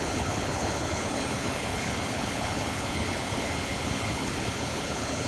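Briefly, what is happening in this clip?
Handheld hair dryer switched on and blowing a steady stream of air into a charcoal-fired clay furnace as its blower.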